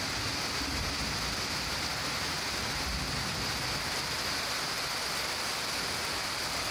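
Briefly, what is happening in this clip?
Heavy tropical rain pouring steadily, with low rumbles swelling a few times.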